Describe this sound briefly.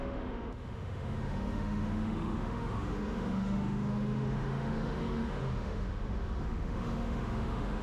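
1955 Chevrolet Bel Air hot rod's engine heard from inside the cabin, pulling hard through the gears: the revs climb and drop back at each shift, several times.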